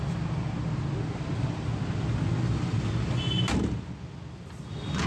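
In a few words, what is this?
van door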